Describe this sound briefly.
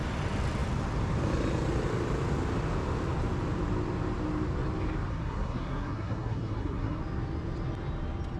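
City street traffic: a steady rumble of cars and motorcycles passing on the road.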